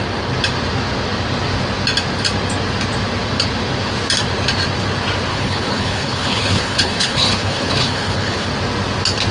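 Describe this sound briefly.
Metal ladle clinking and scraping against a steel wok as fried, fish-stuffed bitter gourd pieces are set into simmering sauce.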